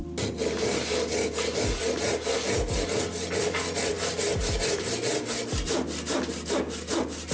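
Double-edged Japanese pull saw (ryoba) cutting by hand into a hard maple block, in a steady rhythm of short rasping strokes. The strokes begin about half a second in after a short pause and grow louder and more distinct near the end.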